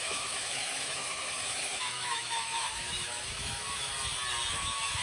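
Angle grinder with a crimped-wire wheel running against the car body's sheet metal, scrubbing off factory sticker residue and bumps: a steady grinding whine with a harsh hiss, the whine changing pitch about two seconds in.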